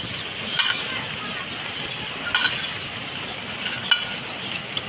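A hand squishing and mixing moist kakrol (spiny gourd) stuffing in a stainless steel bowl, with a few light clinks against the bowl's metal side.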